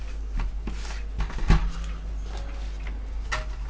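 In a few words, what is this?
boombox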